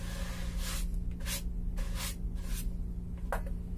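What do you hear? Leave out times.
Hands working on amplifier wiring at a workbench: scattered small clicks, taps and short scrapes of wires and tools.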